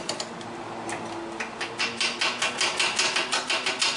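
Quick metal-on-metal hammer taps, about five a second, on a rusted-in cotter pin in a ball joint castle nut, trying to knock it loose. The taps fade out early, then a steady run starts about two seconds in.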